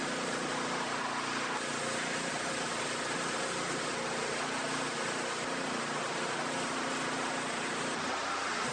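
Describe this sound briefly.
Pressure washer running: its motor and pump drone steadily under the hiss of the high-pressure water spray rinsing down a compact tractor.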